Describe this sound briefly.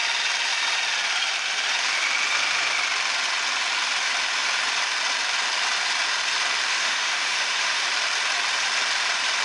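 Variable-speed electric drill running steadily at medium speed, driving a homemade paint shaker that rattles a clamped jar of metallic paint back and forth.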